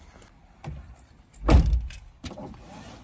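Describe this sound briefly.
Sounds of settling into a car.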